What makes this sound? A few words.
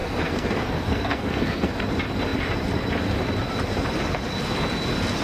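steam train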